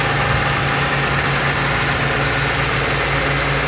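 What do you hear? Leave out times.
John Deere 2955 tractor's six-cylinder diesel engine running while the tractor is driven.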